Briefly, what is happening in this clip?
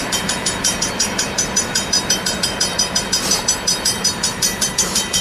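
Union Pacific freight cars rolling past close by, a steady loud rumble and clickety-clack of steel wheels on the rails.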